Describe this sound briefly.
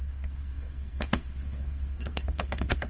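Typing on a computer keyboard.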